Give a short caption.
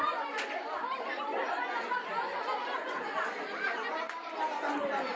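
Several people talking at once, their voices overlapping into an indistinct chatter.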